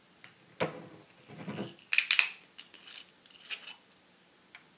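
Screw cap being twisted off a glass bottle of lingon glögg: a click about a second in, then a short crackle of sharp clicks about two seconds in as the seal breaks, followed by a few lighter clicks.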